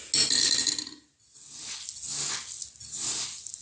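A metal spoon clinks against the glass mixing bowl about half a second in. Then come soft, repeated squishing strokes, about one every 0.7 s, as hands knead a ricotta and coconut-flour mixture in the bowl.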